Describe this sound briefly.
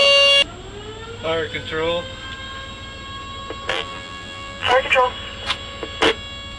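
Emergency siren sounding at a steady high pitch.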